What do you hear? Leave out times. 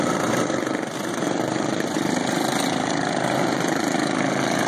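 Several racing lawn mowers' factory-stock single-cylinder engines running at race speed together, a steady mixed engine drone that swells a little now and then as mowers come closer.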